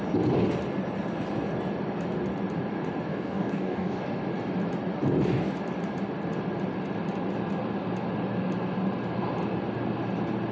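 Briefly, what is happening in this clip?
Steady rolling rumble and hum heard from inside a moving electric commuter railcar.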